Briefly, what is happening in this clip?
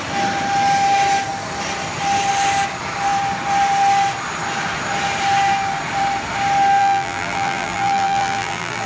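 FQ1400D paper slitting and rewinding machine running: the paper web rushing through the slitter blades and onto the rewind shafts as a steady hiss. A high whine rides over it, cutting in and out at an even rhythm.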